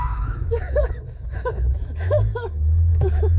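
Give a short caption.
BMW E36 drifting, heard from inside the cabin: the engine revs up and falls back again and again while the tyres squeal.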